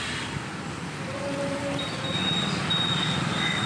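Outdoor road traffic ambience: a steady wash of noise with motorcycles riding past. A brief lower tone comes a little over a second in, and a thin, high steady tone runs through most of the second half.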